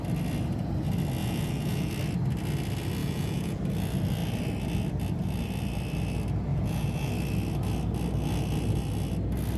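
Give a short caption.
Steady low mechanical rumble of engines running.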